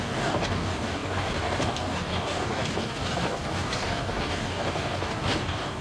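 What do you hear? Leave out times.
Airbus A380 cockpit during the landing rollout: a steady loud rumble from the airliner rolling down the runway, broken by irregular sharp knocks and clatter from the wheels running over the runway surface.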